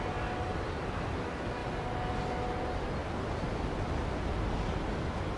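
Steady rushing outdoor noise of a harbour, with faint steady hums that fade out about three seconds in.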